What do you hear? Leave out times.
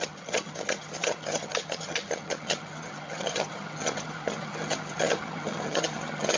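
Hobby knife blade chiselling and prying small pieces out of a recess cut in a model airplane wing: a run of irregular light clicks and crackles as bits break loose, over a faint steady hum.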